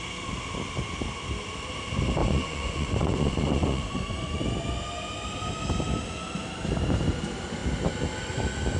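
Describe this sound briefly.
SNCF Z 50000 (Francilien) electric multiple unit pulling away.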